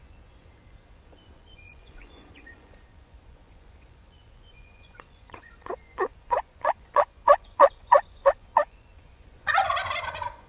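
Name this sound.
turkey call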